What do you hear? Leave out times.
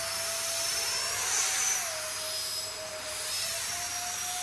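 Electric ducted fan of a scratch-built RC jet in flight.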